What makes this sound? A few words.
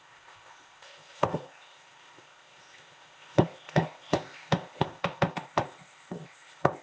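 plywood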